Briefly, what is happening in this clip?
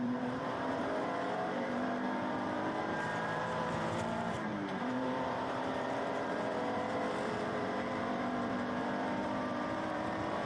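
A BMW Z4 Coupe (E86) race car's engine heard from inside the cabin, pulling hard under acceleration with its pitch climbing steadily.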